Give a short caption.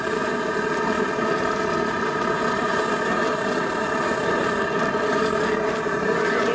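A steady, engine-like droning hum, with the hiss of an aerosol can spraying transmission fluid onto a hot exhaust manifold.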